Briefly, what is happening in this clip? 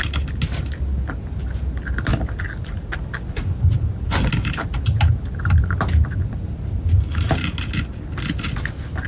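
Cat eating dry kibble from a dish: bursts of crunchy chewing and sharp clicks, with short pauses between mouthfuls.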